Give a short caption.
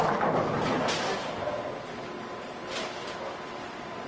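Bowling alley sound.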